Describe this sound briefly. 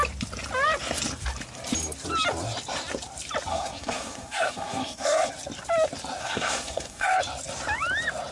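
Newborn Brittany puppies crying.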